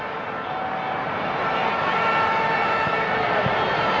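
Football stadium crowd noise, a steady roar with faint held tones in it, swelling slowly.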